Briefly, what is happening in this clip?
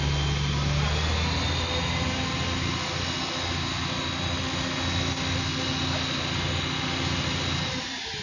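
Concrete mixer truck running.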